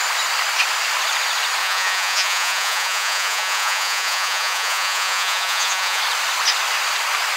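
Riverside outdoor ambience: an even, steady hiss with a few faint, very short high ticks, about one, two and a half, and seven seconds in.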